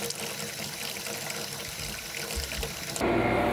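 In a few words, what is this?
fleshing machine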